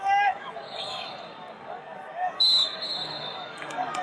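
A loud shout from the mat side, then a referee's whistle blown once, short and shrill, about two and a half seconds in, stopping the wrestling.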